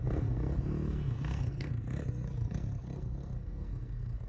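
A vehicle engine running loudly, revved up and back down about half a second in.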